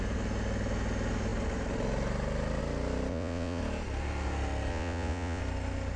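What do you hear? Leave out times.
Honda Africa Twin 1100's parallel-twin engine pulling under acceleration.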